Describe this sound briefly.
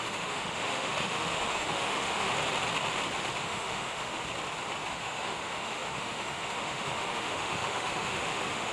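Heavy rain falling in a steady downpour.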